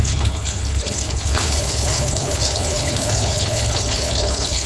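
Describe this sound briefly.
Potato chunks sizzling as they fry in hot oil in a kadai, with a wooden spatula now and then knocking and scraping as it turns them.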